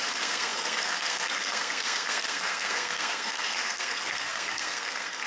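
Audience applauding: dense, steady clapping of many hands that eases slightly near the end.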